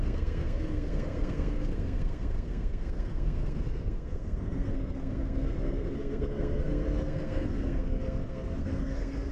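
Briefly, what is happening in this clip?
Motorcycle engine at speed, heard from the rider's own bike, holding a steady note that climbs slowly and dips sharply in pitch several times as gears change. Heavy wind rumble on the microphone lies underneath.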